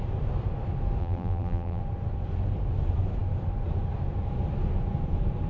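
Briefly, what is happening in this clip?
New York subway car (N train) running on elevated track, heard from inside the car.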